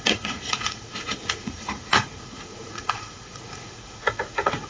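Mostly near silence, broken by faint clicks and taps of small plastic Barbie playset pieces being handled: one sharper click about two seconds in and a few light ticks near the end.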